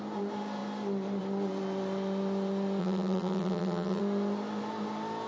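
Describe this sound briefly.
BMW 320si touring car's four-cylinder racing engine at speed on a wet track.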